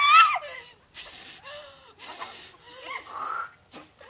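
A young woman's short, high-pitched squeal, then two breathy, unpitched exhalations and more brief vocal sounds, as in laughing, with a sharp click near the end.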